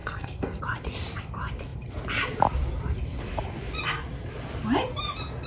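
A dog at play on a carpet: snuffles, breathy puffs and small clicks, then a quick run of high-pitched squeaks in the last second.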